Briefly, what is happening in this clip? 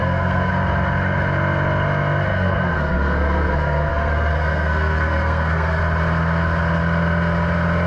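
Onboard sound of a Formula Vee's air-cooled Volkswagen flat-four engine running hard at racing speed. Its pitch climbs slowly.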